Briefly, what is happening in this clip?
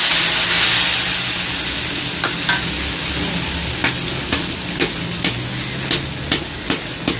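Blended chili spice paste hitting hot oil in a wok.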